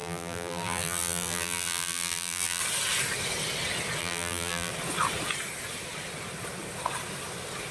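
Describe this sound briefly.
A pan of onion-and-tomato curry simmering on a portable gas stove, a steady hiss with a few light clicks.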